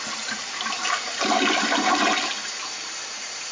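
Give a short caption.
Toilet flushed with its tank handle, run as a test flush after fitting a new wax ring: a click of the lever.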